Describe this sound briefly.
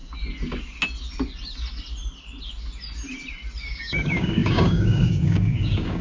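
Small birds chirping and singing, with scattered light knocks and rustling from a cable being handled along a tractor cab's windscreen frame.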